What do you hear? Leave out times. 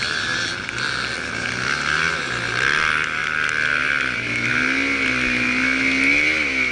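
Off-road dirt bike engine being ridden hard, its pitch rising and falling again and again as the throttle is opened and closed.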